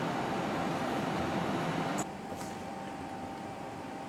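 Steady machine hum and noise with a constant high whine running through it, dropping somewhat in level a little past halfway.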